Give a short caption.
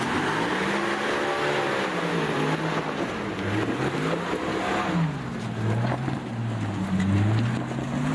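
Four-wheel-drive vehicle's engine revving up and down over and over as it climbs a steep dirt track.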